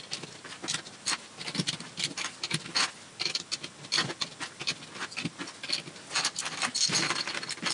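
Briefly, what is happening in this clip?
Plastic Lego bricks clicking and clattering as they are handled and pressed together: a continuous run of small, irregular clicks, with a few louder snaps.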